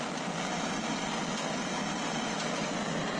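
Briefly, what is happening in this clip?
Handheld gas torch burning with a steady hiss while its flame heats a steel wire speaker grill, scorching the grill's paint.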